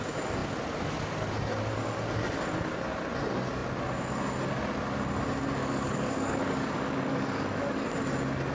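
Camper van's engine running at low speed with road noise, heard from inside the cab: a steady low hum.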